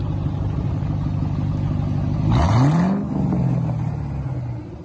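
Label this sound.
car exhaust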